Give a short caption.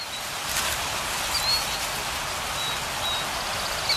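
Steady hissing nature ambience fading in from silence, with a few short, high bird chirps over it.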